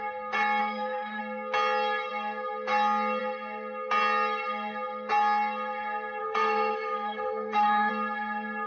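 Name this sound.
church bell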